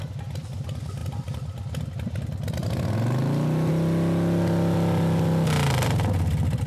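Motorcycle engine running with a rough low beat, revved up about two and a half seconds in, held at a steady high pitch for a couple of seconds, then let back down to a rough idle.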